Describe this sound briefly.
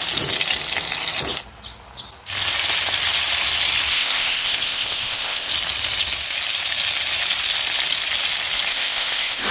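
Vegetable slices frying in hot oil in a pan.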